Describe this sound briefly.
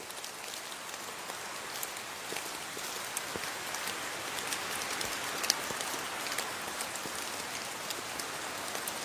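Steady rain: an even hiss with scattered sharp ticks of single drops.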